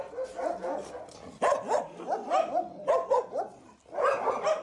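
Several kennelled dogs barking and yipping in quick, overlapping volleys, with a brief lull near the end.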